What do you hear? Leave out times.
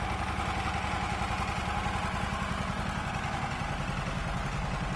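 2013 Harley-Davidson Road Glide Ultra's Twin Cam V-twin idling with its even, loping pulse.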